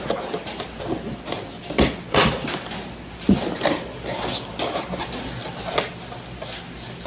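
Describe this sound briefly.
Cardboard box and packaging being handled while headphones are unboxed: scattered sharp knocks and taps.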